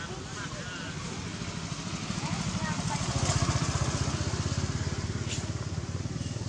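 A motorcycle engine passing by, its low, evenly pulsing note growing louder to a peak about halfway through and then fading away.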